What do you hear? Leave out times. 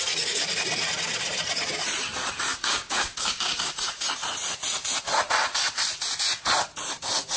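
Aerosol spray can hissing onto the rusted joints of an old ceiling fan.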